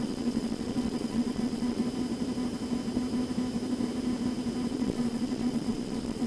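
Steady background hum and hiss with a few faint, constant high whines, unchanging throughout; a faint click about five seconds in.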